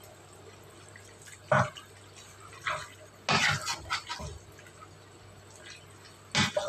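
Wooden spatula knocking and scraping against the side of a stainless steel pot while stirring pasta: a sharp knock about two seconds in, a quick run of clacks and scrapes around the middle, and another knock near the end.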